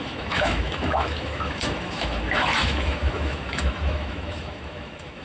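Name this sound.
handling noise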